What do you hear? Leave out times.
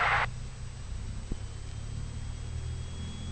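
Turbocharged six-cylinder engine of a Cessna 206 held at 1800 RPM for the run-up, heard only as a faint low hum through the headset intercom feed.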